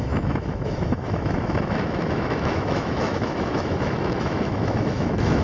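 Steady rumble of a train running across a steel truss bridge, heard from the window of the coach, with wind noise on the microphone.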